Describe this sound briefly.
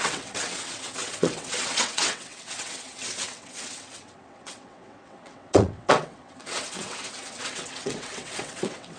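Cardboard packaging of a studio monitor being handled and opened by hand: scattered knocks and scrapes of the boxes and flaps.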